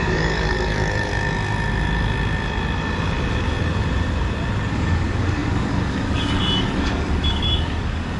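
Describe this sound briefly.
City street traffic: motor scooters, auto-rickshaws and cars running past in a steady low rumble.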